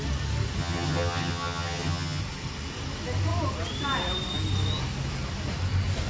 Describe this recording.
Ambiente sonoro del paradero de buses en el barrio San jorge.